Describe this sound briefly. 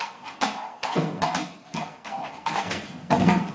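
A dog pushing a 14-inch Push-n-Play ball with its nose across a hardwood floor.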